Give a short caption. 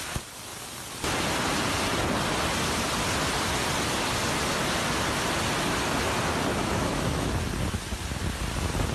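Steady hiss of compressed air blasting from an air blow gun clamped wide open, the jet holding up a floating, spinning screwdriver.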